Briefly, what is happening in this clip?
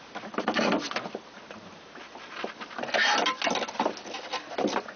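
Pliers working cut sheet metal of a car's floor pan: irregular clicks, scrapes and metallic knocks.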